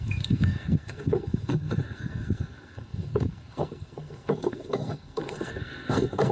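Irregular metal knocks and clicks as a steel battery clamping plate is handled and fitted into place over a car battery.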